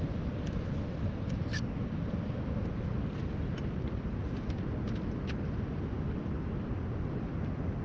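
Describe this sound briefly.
Wind buffeting the microphone over a steady wash of ocean surf, with a few faint clicks.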